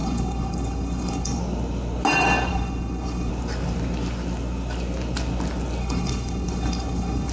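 Wire whisk stirring thick flour-and-water batter in a glass bowl, with faint squelching and light ticks. A single sharp clink against the glass bowl, ringing briefly, comes about two seconds in.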